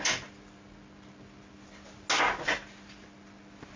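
Hand tools knocked and set down on a wooden workbench: a brief knock just after the start, then a louder clattering knock about two seconds in, with a smaller one just after it.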